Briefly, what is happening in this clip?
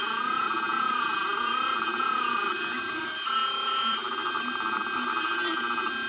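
X-Carve CNC router V-carving red oak with a 60-degree bit: a steady high spindle whine, with motor tones that glide up and down again and again as the machine traces the lettering.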